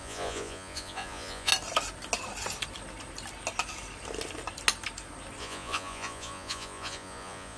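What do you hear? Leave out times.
Metal spoons clinking against porcelain bowls while people eat soup.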